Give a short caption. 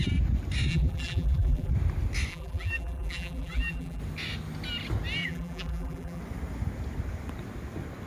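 A bird calling over and over, harsh sharp calls mixed with short chirps that rise and fall.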